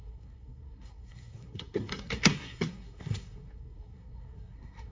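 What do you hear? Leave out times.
Scuffling, tapping and knocking of a cat pouncing and rolling about on a hard wooden floor as it plays with a toy mouse.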